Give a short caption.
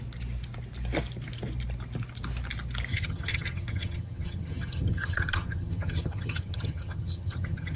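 A cat eating from a small ceramic bowl: quiet, irregular chewing clicks.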